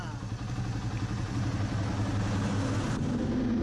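Suzuki Raider 150's single-cylinder four-stroke engine idling steadily, growing a little louder in the second half.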